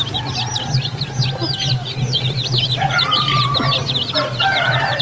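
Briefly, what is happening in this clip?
A brood of chicks peeping without pause: many short, high, falling cheeps overlapping.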